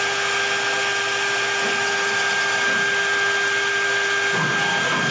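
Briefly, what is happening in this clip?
CNC router spindle running with a 90-degree V-bit, the head traversing over a plywood sheet: a steady machine whine at an even level.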